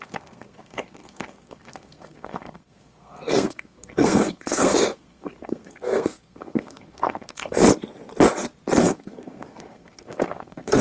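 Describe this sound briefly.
Close-miked eating of thick curry udon: several clusters of loud, short slurping bursts as noodles are drawn in.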